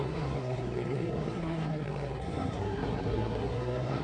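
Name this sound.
go-kart engine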